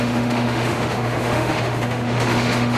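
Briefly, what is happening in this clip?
Garage door opener motor running with a steady hum as it drives the sectional door down to closed, with a few knocks along the way.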